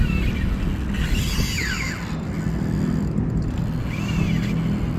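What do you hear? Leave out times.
Wind buffeting the microphone as a steady low rumble.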